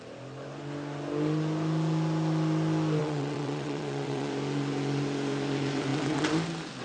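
Pulling truck's engine revving hard: the pitch climbs about a second in and holds high, eases slightly a couple of seconds later, then drops and revs up again near the end.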